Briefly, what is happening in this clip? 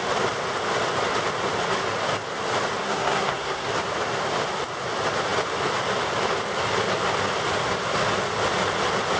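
Torrential rain pouring steadily onto a flooded street, a loud, even hiss of a heavy downpour.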